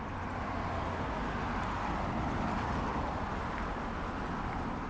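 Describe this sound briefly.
Street traffic.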